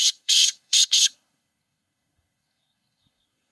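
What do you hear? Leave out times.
Black francolin (kala teetar) calling.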